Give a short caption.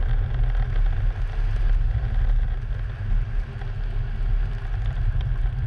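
Audi car driving fast on a snowy ice track, heard from a camera mounted outside the body: a steady, heavy low wind rumble on the microphone over the engine and the tyres on snow.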